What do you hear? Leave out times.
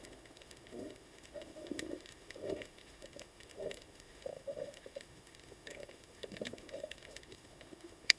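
Underwater reef ambience picked up through a camera's waterproof housing.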